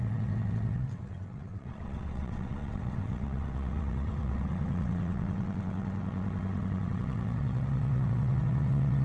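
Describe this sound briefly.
Semi truck's diesel engine heard from inside the cab while driving, a steady low drone whose pitch steps up and down, with three brief dips where the engine note drops away and comes back.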